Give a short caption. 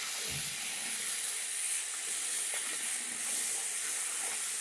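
A few knocks and handling noises.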